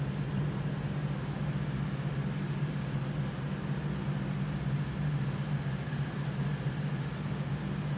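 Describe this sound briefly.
Steady low mechanical hum over an even hiss, unchanging throughout, like a motor or fan running.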